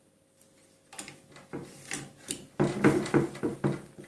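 Clicks, scrapes and knocks of a metal caliper being handled and set against the parts of a homemade mini lathe's cross slide, starting about half a second in and busier in the second half, with a sharp click near the end.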